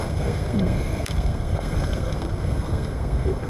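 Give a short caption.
Wind buffeting the microphone in irregular gusts, over a faint steady hum.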